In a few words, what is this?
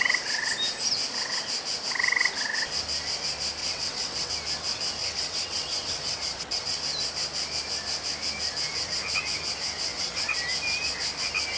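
frog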